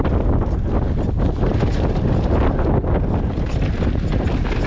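Wind buffeting the microphone of a Giant Reign full-suspension mountain bike running fast down a rocky dirt trail, with its tyres crunching over stones and frequent short rattles and knocks from the bike.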